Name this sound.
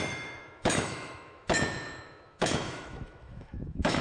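revolver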